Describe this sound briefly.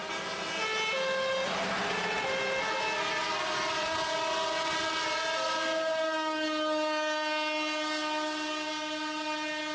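Tow trucks passing in a convoy, sounding their horns.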